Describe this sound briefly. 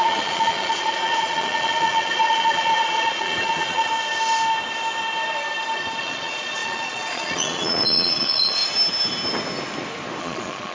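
Taiwan Railway EMU700 electric commuter train slowing to a stop at a platform, its running noise carrying a steady high-pitched squeal.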